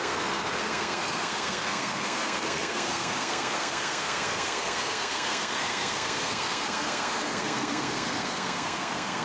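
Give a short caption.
Airbus A320 jet engines at takeoff thrust during the takeoff roll on a wet runway.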